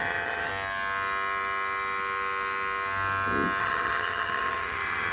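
Wahl Bravura 5-in-1 dog grooming clipper running with a steady electric buzz as its blade trims stray hairs along a dog's ear.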